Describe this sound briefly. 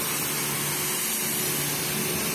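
High-pressure car-wash wand spraying water onto a car: a loud steady hiss over a low, even hum.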